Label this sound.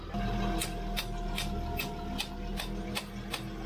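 car driveline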